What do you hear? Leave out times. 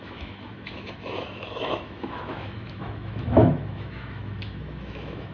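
Close-up eating sounds: chewing and slurping instant noodles, with small scrapes of a fork in a paper cup.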